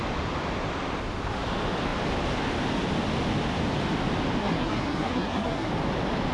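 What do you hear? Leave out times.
Ocean surf breaking and washing up a sandy beach.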